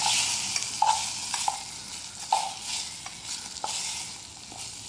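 Diced Spam and seasoning sizzling as they fry in a stainless steel cup, stirred with a metal spoon that scrapes and clinks against the cup every second or so. The sizzle gets quieter toward the end.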